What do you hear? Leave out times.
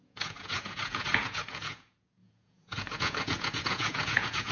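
A carrot grated on a stainless-steel box grater.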